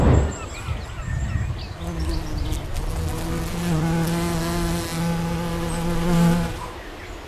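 Buzzing of a bee, a steady, slightly wavering drone that starts about one and a half seconds in and stops about six and a half seconds in, after a soft whoosh near the start.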